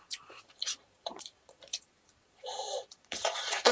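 Close-miked eating sounds of chewy yakgwa with vanilla ice cream: scattered wet mouth clicks and smacks, then two louder breathy bursts in the second half, the last the loudest.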